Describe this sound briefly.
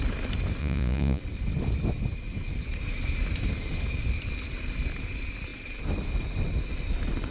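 Wind buffeting the microphone as a mountain bike rolls fast down a dirt trail, with a steady rush of wind and tyre noise and scattered clicks and rattles from the bike and loose gravel.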